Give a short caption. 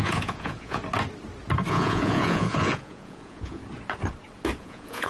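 Hard plastic PSA grading slabs being handled and stacked.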